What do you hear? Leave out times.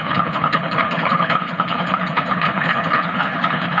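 GWR steam locomotive passing with a train of coaches, its working and the rolling of the coaches growing steadily louder as it comes closer.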